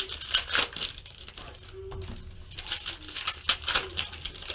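Foil trading-card pack wrapper crinkling and tearing as it is ripped open by hand, a run of irregular short crackles.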